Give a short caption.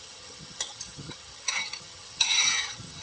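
A metal spoon clinking and scraping against a ceramic cereal bowl: a few sharp clinks.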